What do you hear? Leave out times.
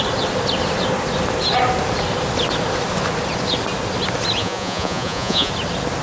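Small birds chirping, many short high calls scattered throughout, over a steady low background hum.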